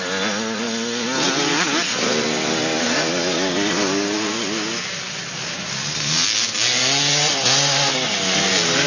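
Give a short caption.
Vintage motocross bikes racing past one after another, their engines revving up and down with throttle and gear changes.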